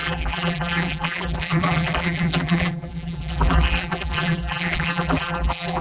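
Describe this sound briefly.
Hand ratchet wrench clicking in quick, regular strokes as it runs in a power steering gearbox mounting bolt.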